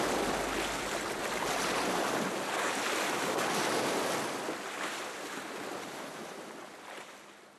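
Rushing whitewater: a faint, steady roar of water that fades out near the end.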